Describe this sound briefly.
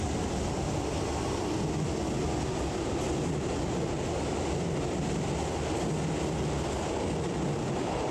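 Hokuso Railway 7300 series train pulling out of an underground station. After a few brief steady tones, its traction motors whine and rise in pitch as it accelerates, and the rumble of wheels on rail builds and holds as the cars run past.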